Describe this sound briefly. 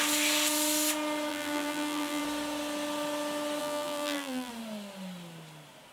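Household vacuum cleaner running with a steady motor whine.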